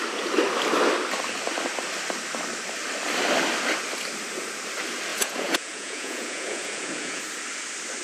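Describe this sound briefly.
Steady rushing noise of wind and lapping seawater.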